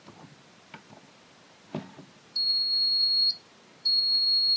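Hall-sensor ignition timing tester's buzzer beeping twice, each a steady high tone about a second long, the first starting about two and a half seconds in. The buzz sounds when the flywheel magnet meets the ignition's hall sensor, marking where the spark will fire.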